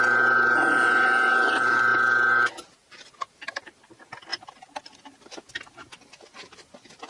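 Bench drill press running with a steady high whine while drilling a pilot hole in an iron pipe fitting; the sound cuts off abruptly about two seconds in. After that there are only faint, irregular light clicks.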